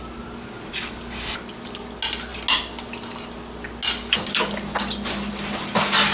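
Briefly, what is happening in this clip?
Fish fillets being mixed by hand in a marinade in a ceramic bowl.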